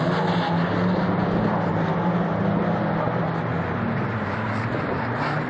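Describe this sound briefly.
Several banger-racing cars' engines revving hard together, their pitches rising and falling over one another above a continuous rush of exhaust and tyre noise.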